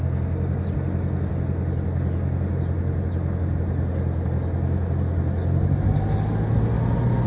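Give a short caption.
New Holland 1282 Haycruiser self-propelled baler's four-cylinder 170 cubic inch Ford engine running steadily as the baler drives slowly down off a trailer.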